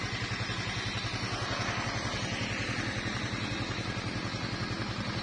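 Motor vehicle engine running at a steady road speed, a fast even pulsing, with road and wind noise over it.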